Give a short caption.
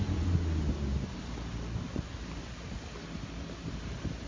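Road traffic: a car drives past close by.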